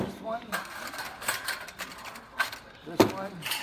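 Framed windows knocking and clattering against each other as they are tipped and shuffled through in an upright store rack: a run of sharp knocks, the loudest just after the start and another about three seconds in.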